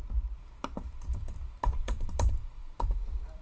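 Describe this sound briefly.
Typing on a computer keyboard: a run of irregular key clicks with short pauses, over a low rumble underneath.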